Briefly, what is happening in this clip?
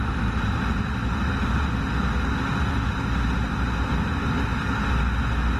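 Steady wind and road rumble heard from a camera mounted low on the outside of a car cruising along a highway, with a heavy low rumble and no change in pace.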